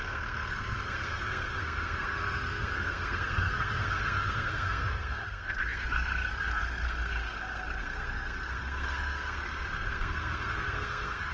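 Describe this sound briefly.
Go-kart heard from onboard at race pace, its pitch rising and falling with speed through the corners and straights, over a low rumble of vibration and wind.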